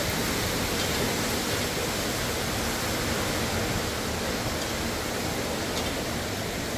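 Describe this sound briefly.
Hurricane wind and rain.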